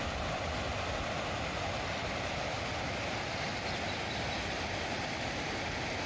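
Rushing alpine mountain stream, white water tumbling over rocks in a steady hiss, dropping slightly in level near the end.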